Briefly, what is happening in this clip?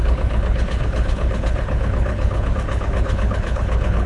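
Old diesel truck engine running loudly at a steady, unchanging speed.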